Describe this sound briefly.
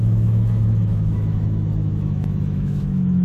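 Car engine and road noise heard from inside the cabin while driving: a steady low drone.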